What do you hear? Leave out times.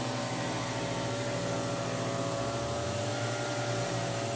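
Backpack two-stroke mist blower running steadily at high speed, blowing herbicide spray over thick grass.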